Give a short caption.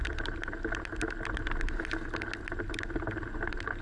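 Choppy water slapping against a plastic fishing kayak's hull, with many irregular sharp taps and knocks on the boat.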